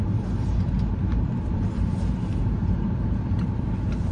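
Steady low rumble of a parked car, heard from inside the cabin, with a few faint small clicks.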